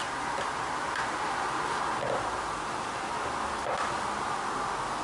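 Small metallic clicks and taps of a screwdriver and tiny screws against a MacBook Pro's aluminium bottom case while the case screws are driven back in: a few sharp ticks, the loudest about two and three and a half seconds in.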